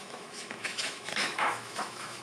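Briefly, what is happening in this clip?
Pages of a hardcover picture-book being handled and turned by hand.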